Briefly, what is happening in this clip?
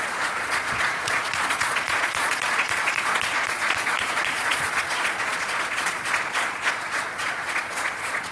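Audience applauding in two stretches.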